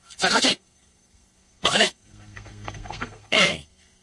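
Three short vocal outbursts from a person's voice, each well under a second long, spaced about one and a half seconds apart. A quieter stretch of voice sound comes between the second and the third.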